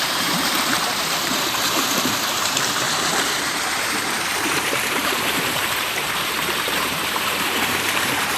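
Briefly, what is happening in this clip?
Muddy floodwater rushing steadily along a washed-out roadside channel after a torrential downpour.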